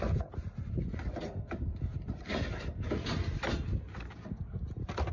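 Pleated air filters with cardboard frames being slid out of a rooftop HVAC unit's filter rack and handled, giving a run of irregular scraping and rustling strokes, over a steady low rumble.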